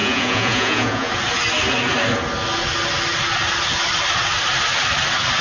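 Angle grinder grinding the steel body of a smoker, a steady harsh hiss that briefly eases about a second in and again about two and a half seconds in.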